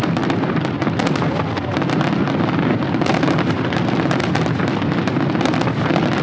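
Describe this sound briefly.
Fireworks going off in a continuous barrage, with many bursts overlapping into a dense, unbroken rumble full of sharp cracks.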